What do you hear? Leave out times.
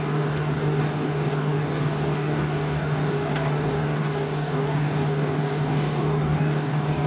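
12-ton digger's diesel engine running steadily, heard from inside the operator's cab while the bucket is worked, a constant low hum.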